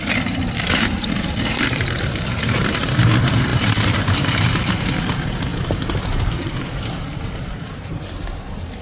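Rustling and scuffing of clothing and an exercise mat as a person gets down onto the mat and settles lying on his side. There are several short scuffs in the first half, and the sound fades away in the second half.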